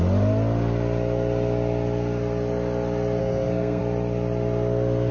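Handheld leaf blower spinning up to speed just after the start, then running steadily with a whine over the rush of air.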